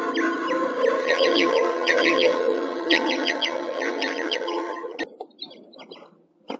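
House finches chirping in quick clusters of short, high chirps, several a second, over a steady low hum. The sound cuts off sharply about five seconds in, leaving a few faint chirps and a single knock near the end.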